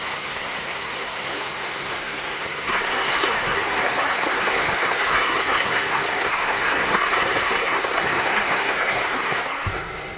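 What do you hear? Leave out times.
Shallow forest stream trickling over rocks.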